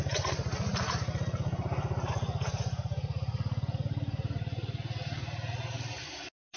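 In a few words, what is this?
engine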